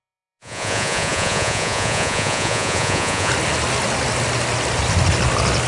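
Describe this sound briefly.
River water flowing over a shallow, stony riverbed.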